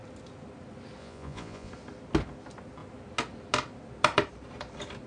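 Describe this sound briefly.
Small metal screws and a small Phillips screwdriver clicking and tapping against a laptop's metal keyboard plate as the screws are taken out.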